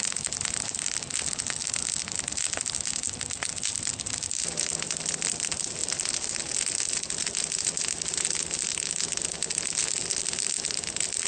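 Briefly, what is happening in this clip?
Wood campfire crackling.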